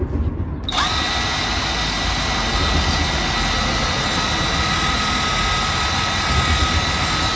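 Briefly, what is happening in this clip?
A machine starts abruptly and runs steadily: a continuous mechanical whir and hiss with several steady whining tones.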